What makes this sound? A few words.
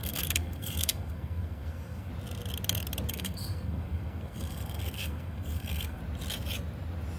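blade scraping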